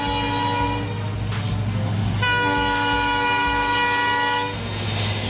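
Indian Railways WDP4D diesel locomotive sounding its horn in two long blasts: the first ends about a second in, the second runs from about two and a half seconds in until nearly the end. A steady low rumble from the train runs underneath.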